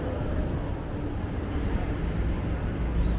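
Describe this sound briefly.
Steady low rumble of a moving escalator being ridden down, with a background murmur of voices.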